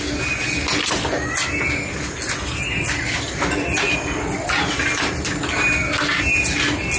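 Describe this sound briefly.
Purple swamphens giving faint, short calls.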